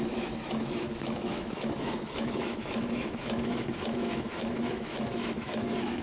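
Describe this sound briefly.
Bolton 17 model marine steam engine running steadily on 15 psi saturated steam, its Stephenson link valve gear and cranks giving a fast, even mechanical clatter. This is a test run of the original assembly, which the owner says shows alignment and running issues.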